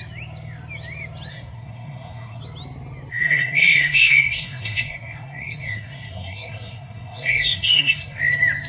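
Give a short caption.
Songbird nestlings begging in the nest.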